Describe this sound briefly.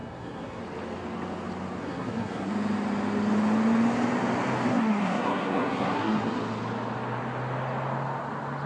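A road vehicle passing by.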